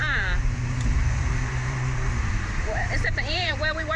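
Slingshot ride's machinery giving a steady low motor hum for the first couple of seconds as the capsule settles back to the platform, with the riders' voices over it.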